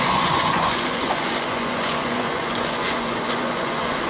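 Broth at a rolling boil in an earthenware ttukbaegi on a gas burner, a steady bubbling hiss, with a few faint clicks of a spoon as fermented soybeans are dropped in.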